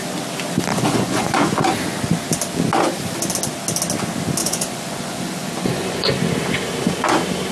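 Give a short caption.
Sparse, irregular clicking of a computer keyboard and mouse.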